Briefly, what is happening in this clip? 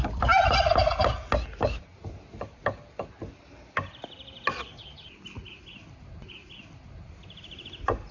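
Knife chopping cooked meat on a wooden cutting board.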